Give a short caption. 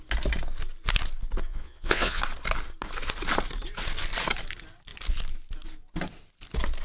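Cardboard trading-card boxes being torn open and foil card packs crinkling as they are pulled out and handled: dense, irregular tearing and crackling.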